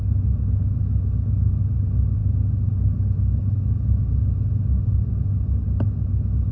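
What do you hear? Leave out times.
Strong hurricane wind buffeting the microphone, heard as a steady low rumble.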